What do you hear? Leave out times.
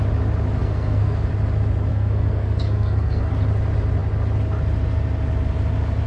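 Sailing yacht's inboard engine running steadily while motoring, a constant low rumble with a faint hum above it.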